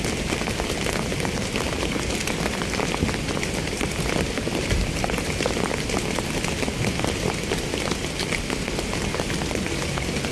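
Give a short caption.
Steady rainfall: an even hiss of rain with many separate drops ticking on a hard surface.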